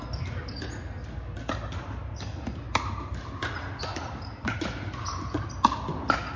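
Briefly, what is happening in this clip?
Pickleball paddles hitting a plastic ball.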